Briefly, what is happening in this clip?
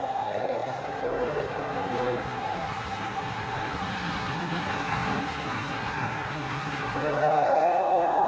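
Civil-defence-style siren holding a steady wail.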